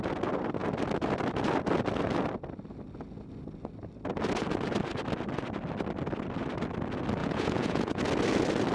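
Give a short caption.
Wind buffeting the microphone of a camera on a moving touring motorcycle, over the motorcycle's running engine.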